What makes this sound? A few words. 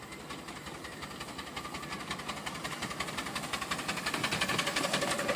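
miniature train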